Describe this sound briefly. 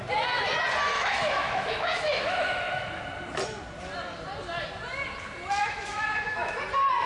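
Young players and spectators shouting and calling out during a soccer game in a large indoor sports hall, the voices echoing. A few sharp thuds of the ball being kicked cut through.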